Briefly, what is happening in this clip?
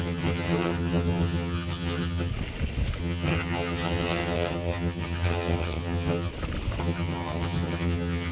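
Wind buffeting the microphone of a camera riding on a moving mountain bike, with scattered clicks and knocks from the bike rattling over rough trail.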